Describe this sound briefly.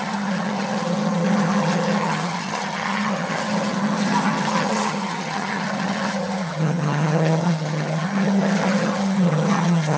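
Toyota Tacoma pickup's engine under throttle while doing donuts, tyres spinning in snow.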